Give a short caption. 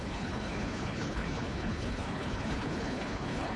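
Freight cars of a manifest train rolling past on steel rails: a steady, loud rumble of wheels on track with repeated clicks as the wheels cross rail joints.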